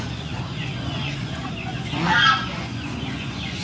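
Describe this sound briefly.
Chickens clucking in a few short calls.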